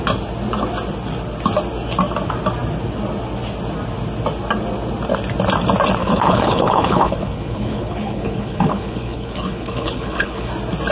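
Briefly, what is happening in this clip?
Wooden spoon stirring a liquid mocotó stew in a metal pressure cooker: wet sloshing with irregular clicks of the spoon against the pot.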